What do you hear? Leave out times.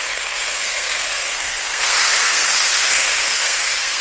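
Nutria meat frying on a sadj, a hot iron pan, with a steady sizzling hiss.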